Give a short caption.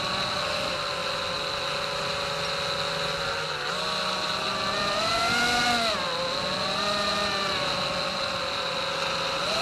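FPV racing quadcopter's four Racerstar BR2307S 2500KV brushless motors spinning DalProp Cyclone T5045C five-inch three-blade props, heard from a camera on the quad itself: a loud whine whose pitch swoops up and down with every throttle punch and turn, just after takeoff. A steady high tone runs underneath throughout.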